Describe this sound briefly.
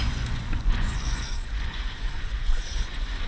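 Wind noise on the microphone over the rush and splash of water along a Laser sailing dinghy's hull, with spray coming over the bow in strong wind.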